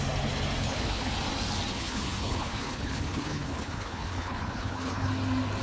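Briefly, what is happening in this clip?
City street traffic: a steady rush of passing cars.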